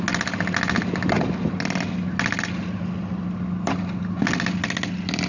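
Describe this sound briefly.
Bursts and single shots of blank gunfire, machine gun among them, going off irregularly throughout, over the steady low hum of the StuG assault gun's engine running.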